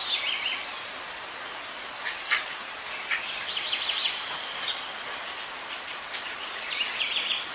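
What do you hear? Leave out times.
Tropical forest ambience: insects droning steadily at a high pitch.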